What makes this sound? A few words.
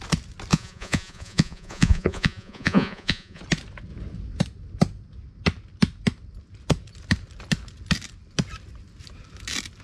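machete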